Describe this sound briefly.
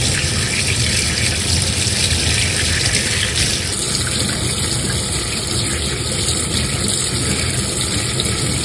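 Kitchen tap running steadily over flower crabs being rinsed by hand in a stainless steel sink.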